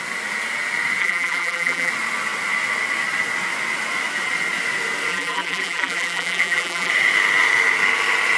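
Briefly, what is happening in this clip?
A model railway train running on the track: the locomotive's electric motor whines steadily while the wheels roll over the rails.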